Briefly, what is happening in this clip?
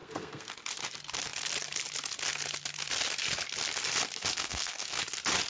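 Clear plastic bags of model-kit runners crinkling as they are handled and lifted out of the box, with many sharp clicks.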